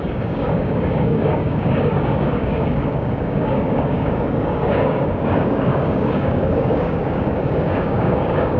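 Small twin-engine jet airliner climbing steeply just after takeoff: the steady, loud roar of its turbofan engines at climb thrust.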